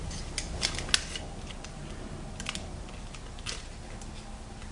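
Light, scattered clicks and taps of small paper-craft supplies being handled on a tabletop, about seven over the first four seconds, as a tiny adhesive pearl embellishment is reached for with the scissor tips.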